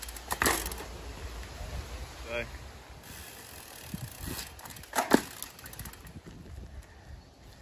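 Mountain bike rolling on a dirt road over a low steady rumble, with a few light knocks and one sharp knock about five seconds in, fitting the bike landing from a bunny hop.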